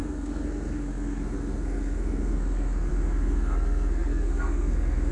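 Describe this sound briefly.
Steady low rumble of a stopped car idling, heard from inside the cabin.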